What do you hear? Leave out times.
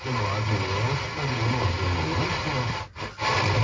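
Car FM radio tuning between stations: static hiss with faint, garbled station audio underneath. The radio mutes briefly a few times as the tuner steps through the frequencies, the signal too weak to carry a station name.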